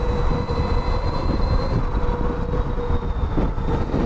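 NIU XQi3 electric motorcycle at cruising speed, its electric motor giving a steady faint whine under heavy wind rumble on the microphone.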